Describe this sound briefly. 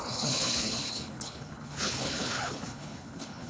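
A dog snuffling and breathing close to the microphone while a nylon harness is handled.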